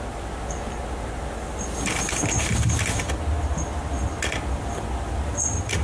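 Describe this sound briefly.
Kitten's claws clicking and scrabbling on a hardwood floor as it dashes and pounces around a fabric mat, in scattered bursts of sharp ticks.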